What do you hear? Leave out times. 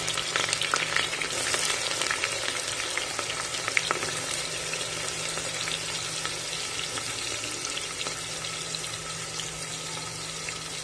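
Sliced onions deep-frying in hot oil.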